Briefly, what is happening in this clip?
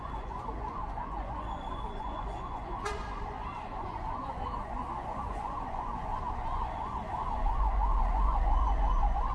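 Emergency vehicle siren sounding continuously in a fast up-and-down yelp.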